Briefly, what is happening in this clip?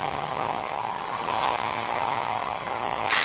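Indoor ice rink ambience: a steady low hum under a noisy echoing haze.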